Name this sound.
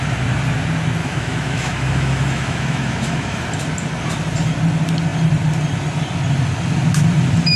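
rumble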